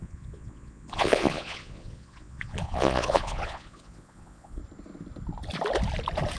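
Water splashing and weeds rustling as a wire fish keepnet is hauled by its rope through floating water plants beside a kayak. It comes in three separate bursts, the first about a second in and the last near the end.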